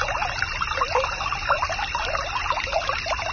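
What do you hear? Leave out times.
Small stream trickling and babbling steadily over stones.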